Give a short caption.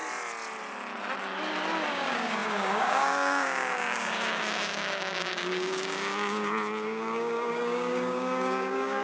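Inline-six engines of TC Bonaerense race cars at racing speed, several cars going by one after another, their pitch climbing and dropping through gear changes.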